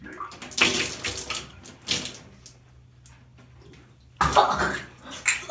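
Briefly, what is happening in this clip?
A person drinking from a small bottle, with sloshing and splashing of liquid.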